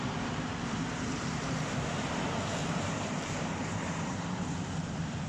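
Several BriSCA Formula 1 stock cars' V8 engines running loud and steady as the cars lap the arena.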